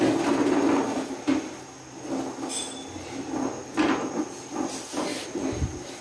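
Chopped onion pieces dropped by hand into a nonstick frying pan, then stirred with a wooden spatula: scattered knocks and scraping against the pan, over a steady hiss.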